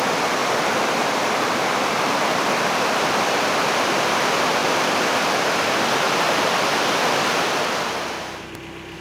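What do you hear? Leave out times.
Water pouring over a stepped river weir: a steady, loud rush of churning white water.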